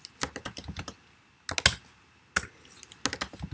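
Typing on a computer keyboard: short runs of key clicks with brief pauses between them.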